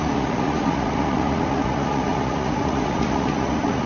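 Steady hum and hiss of running factory machinery, even throughout with no strokes or rhythm.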